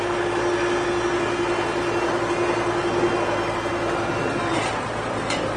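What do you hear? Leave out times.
A vehicle engine idling steadily.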